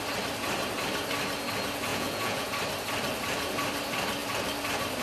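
Chocolate single-twist wrapping machine running: a steady, rapid, evenly repeating mechanical clatter.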